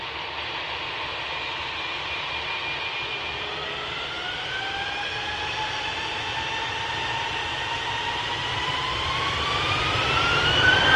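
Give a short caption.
Airbus A320's twin IAE V2500 jet engines spooling up for take-off.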